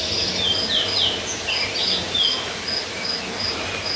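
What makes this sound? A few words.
insect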